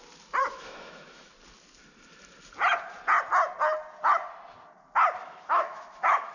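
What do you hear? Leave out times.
Hunting Laikas barking at a moose they are holding at bay.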